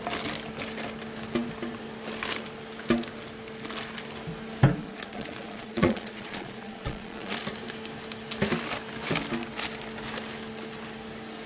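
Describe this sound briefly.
Zip-top plastic bag crinkling and rustling as fish fillets are shaken in cornmeal breading.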